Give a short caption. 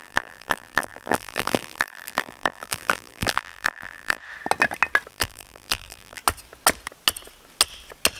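Hatchet splitting wood on a chopping stump.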